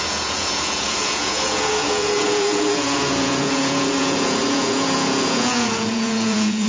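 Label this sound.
circular saw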